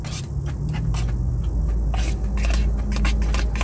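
Eating sounds: chewing, with a plastic fork scraping and tapping in a paper takeaway box and the plastic wrapping crinkling, in a string of short clicks and scrapes. A low steady rumble runs underneath.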